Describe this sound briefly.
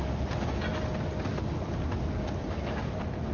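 Heavy vehicles and machinery running in a coal-mine yard, a continuous industrial rumble.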